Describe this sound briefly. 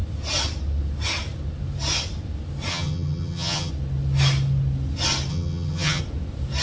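A woman's faint rhythmic breathing.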